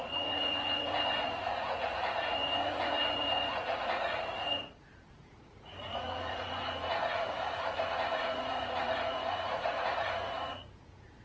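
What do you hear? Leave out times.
Klein toy Miele washing machine running its wash.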